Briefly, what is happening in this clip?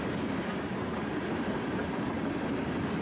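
Freight train of covered hopper cars passing close by, steel wheels rumbling and clicking over the rail joints.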